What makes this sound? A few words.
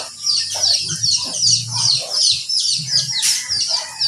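chicken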